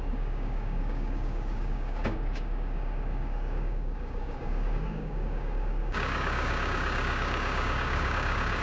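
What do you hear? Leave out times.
HEPCO HLB95B backhoe loader's diesel engine running and working, its sound changing abruptly several times.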